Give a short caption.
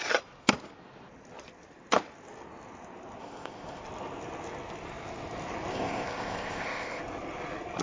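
Pro scooter being ridden.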